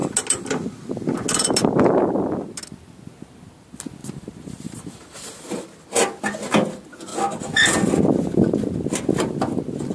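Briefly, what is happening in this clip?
Socket ratchet on a long extension working bolts, the pawl clicking in irregular bouts, with scraping and sharp knocks in between.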